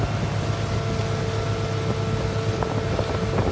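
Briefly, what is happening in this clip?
Bayliner motorboat's engine running steadily under way while towing a wakesurfer, over rushing wake water and wind on the microphone, with a few brief sharp knocks.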